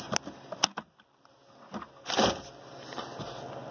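Handling noises in a Dodge Grand Caravan's interior as a Stow 'n Go floor bin is opened: a few sharp clicks and knocks, then a brief scraping rustle about two and a half seconds in.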